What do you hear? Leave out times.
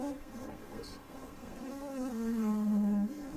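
Honey bees buzzing around an opened hive.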